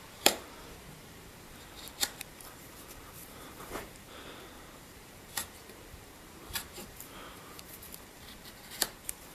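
A knife blade cutting through leather against a bench: a series of short, sharp clicks and snips, about seven of them spread out, the first the loudest and two close together near the end.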